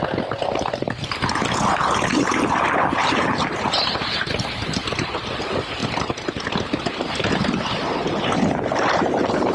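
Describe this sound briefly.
KTM 1290 Super Adventure S's V-twin engine running while riding, with heavy wind noise on the microphone.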